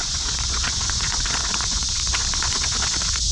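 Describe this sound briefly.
Steady high-pitched drone of an insect chorus, cicadas or crickets, that starts abruptly a moment in and holds level. Faint light clicks and scratches are scattered over it.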